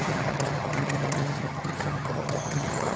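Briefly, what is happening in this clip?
Basketball being dribbled on a hard court floor, a run of repeated bounces over a steady background noise.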